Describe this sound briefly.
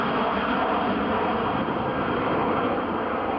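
Boeing 767-300 airliner's twin jet engines as it climbs out after takeoff: a loud, steady roar.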